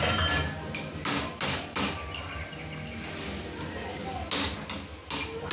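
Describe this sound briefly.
Hammer blows on metal, in short runs of two to four strikes with pauses between, each with a brief ring; about ten blows in all.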